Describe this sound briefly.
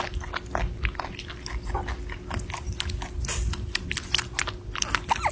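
A rabbit chewing food held in its mouth.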